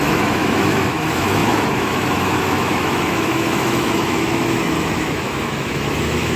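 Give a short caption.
Highway traffic noise with a heavy vehicle's engine running.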